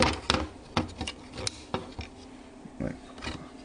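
Hard plastic toy playset handled close to the microphone: a rapid, irregular run of small clicks and knocks as fingers move over and shift its plastic pieces.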